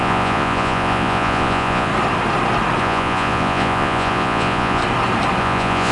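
Room tone: a steady low hum and faint hiss, with faint regular ticking.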